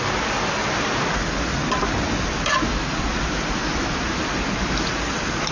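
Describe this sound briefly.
A steady hiss with a few sharp, light clicks and taps over it.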